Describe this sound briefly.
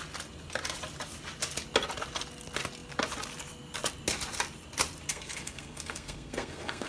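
Irregular clicks, taps and crinkles of aluminium foil and a seasoning shaker as fish fillets are seasoned and handled on a foil-lined tray, in scattered clusters.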